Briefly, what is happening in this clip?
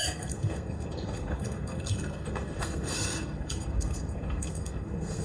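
Tableware clinking as people eat: two sharp clinks of a metal spoon against a dish.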